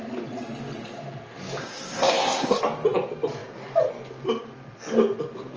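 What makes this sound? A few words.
cough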